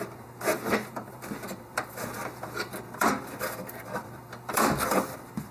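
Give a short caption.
Sheet-metal I/O shield being pushed into a computer case's rear opening: scattered light clicks and knocks.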